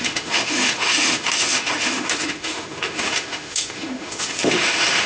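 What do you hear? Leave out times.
Sheets of pattern paper being handled on a table: rustling and light taps and clicks.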